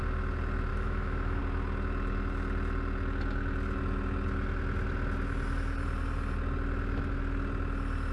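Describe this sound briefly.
Tractor engine running steadily, heard from inside the cab.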